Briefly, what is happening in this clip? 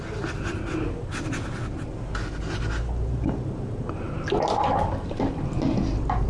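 Wet round watercolour brush swishing and scratching softly across rough watercolour paper while laying a wash.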